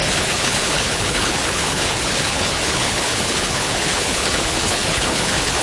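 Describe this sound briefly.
Rain falling steadily: an even hiss dotted with many small drop hits, holding the same strength throughout.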